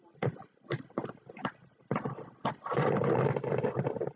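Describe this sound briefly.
Stacked small glass jars with metal lid bands being handled and twisted: a run of sharp clicks and knocks.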